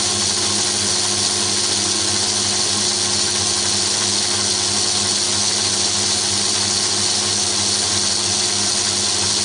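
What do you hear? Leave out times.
A metal-turning lathe running steadily under power, with a constant whine from its motor and drive, while a high-speed-steel vertical shear tool takes a light finishing cut along an aluminium bar.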